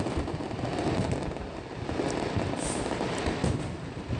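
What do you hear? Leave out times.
Aerial firework shells bursting in quick succession in a large fireworks display.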